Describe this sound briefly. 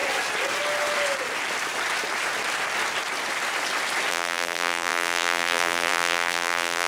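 Audience applauding steadily.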